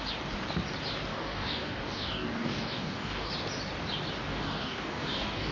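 A small bird chirping over and over: short, high, falling chirps about two a second, over a steady outdoor hiss. A couple of faint knocks come near the start.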